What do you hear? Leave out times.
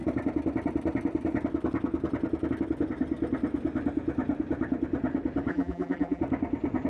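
An old fishing boat's engine running steadily, heard close to its exhaust stack as a fast, even pulse.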